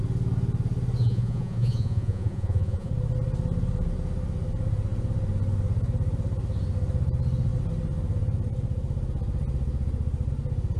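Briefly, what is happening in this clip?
Motorcycle engine running steadily at low revs during a slow ride, a continuous low rumble.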